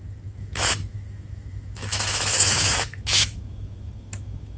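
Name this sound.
spray can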